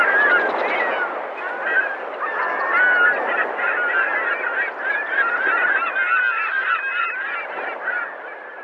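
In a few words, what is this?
bird flock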